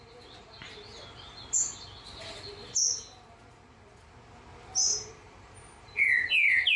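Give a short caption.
Several caged songbirds calling.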